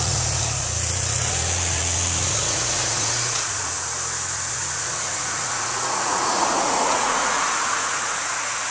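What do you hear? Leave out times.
Passing road traffic.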